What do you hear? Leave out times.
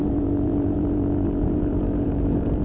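Kawasaki KLR single-cylinder motorcycle engine running steadily at highway cruise, about 85 mph at around 6,000 RPM, which is a little high for this bike, with wind rush underneath. The pitch holds level throughout.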